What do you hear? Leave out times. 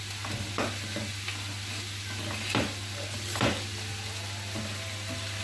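Vegetables sautéing in a frying pan, a steady sizzle.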